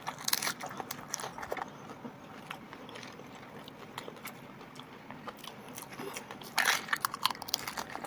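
Pani puri eaten close to the microphone: crisp hollow puri shells cracking and crunching as they are bitten, with chewing between bites. A louder cluster of crunching comes about six and a half seconds in.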